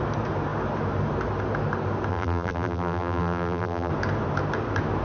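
Light, irregular clicks and taps of small plastic toy pieces being handled and picked up, over a steady low background hum.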